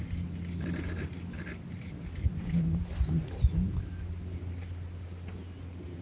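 Lions feeding at a buffalo carcass: faint growls and feeding noises, with a few short louder ones between about two and three and a half seconds in. Under them run a steady low hum and a thin high whine.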